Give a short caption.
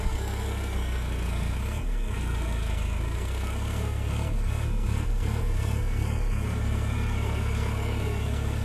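Solis Yanmar 5015 tractor's three-cylinder 50 hp diesel engine running steadily under load, pulling a tine cultivator through the soil.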